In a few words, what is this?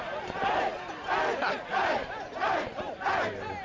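group chant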